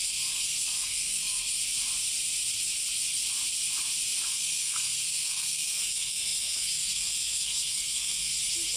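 Loud, steady chorus of cicadas, a high-pitched pulsing drone throughout. People's voices come in briefly near the end.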